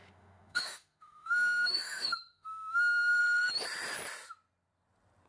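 Steam whistle on a small vertical fire-tube boiler blowing with steam up: a short puff, then two blasts on one steady note over a hiss, the second longer at about two seconds.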